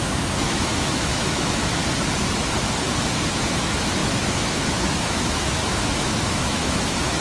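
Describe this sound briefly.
Shifen Waterfall, a wide curtain of water pouring over a rock ledge into its plunge pool, giving a steady, unbroken rush of falling water.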